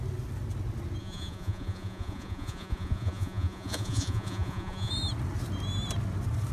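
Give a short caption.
Newly hatched pigeon squab giving a few short, high, arching peeps while its mother feeds it crop milk, with a few faint clicks over a steady low hum.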